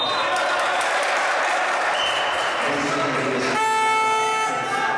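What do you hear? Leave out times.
A basketball bouncing on a hardwood gym floor during play, with sneakers squeaking and players' voices, echoing in a large hall.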